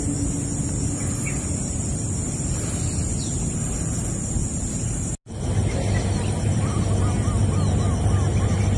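Outdoor hillside ambience with a steady high hiss that drops out for an instant about halfway through. A bird then calls a quick run of about six short, evenly spaced notes.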